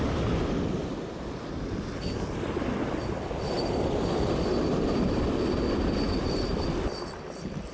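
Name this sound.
surf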